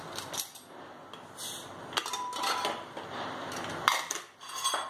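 Stainless-steel pressure cooker lid being worked loose and lifted off, with a string of metal clanks and clinks, a few ringing briefly. The cooker has finished its whistle and its steam is spent, so there is no hiss.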